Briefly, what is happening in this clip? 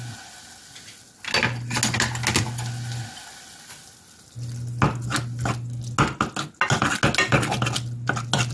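Wooden spoon stirring instant jjajang noodles and their sauce in a nonstick pot, with many quick clacks and scrapes against the pot and a light sizzle. A low steady hum runs underneath and drops out several times.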